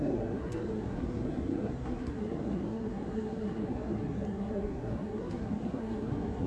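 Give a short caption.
Electric tram slowing to a stop, its drive whining in several sliding, mostly falling tones over a steady low drone.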